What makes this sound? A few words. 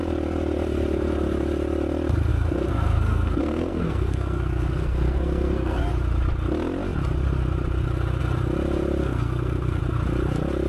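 motorcycle engine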